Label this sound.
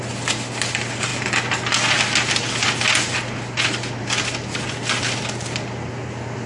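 paper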